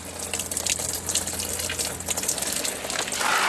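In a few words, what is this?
water pump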